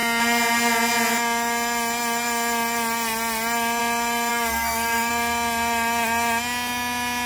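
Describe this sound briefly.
Cordless rotary tool spinning a carbon steel wire wheel brush against a penny, scrubbing oxidation off the copper. Its motor gives a steady whine.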